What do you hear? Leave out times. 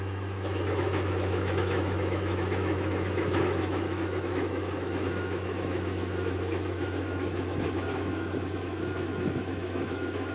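Diesel engine of a compact track loader working a rock-hound attachment across a field, running steadily.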